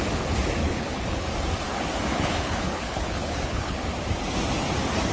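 Sea waves breaking and washing over the rocks in a steady surf, with wind rumbling on the microphone.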